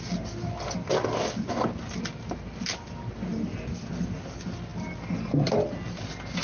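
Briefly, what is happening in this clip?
Light rustling with scattered small clicks and taps of gloved hands handling garden plant debris in a wheelbarrow.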